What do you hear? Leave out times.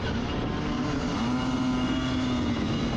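Pit bike engine heard onboard while lapping a minimotard track: the revs rise and fall through the corners.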